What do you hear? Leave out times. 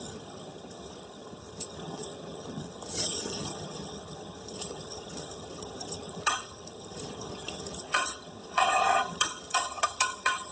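A metal spoon spreading cooked rice in a glass baking dish: soft scraping, with now and then a sharp click of the spoon against the glass. A faint steady hum runs underneath.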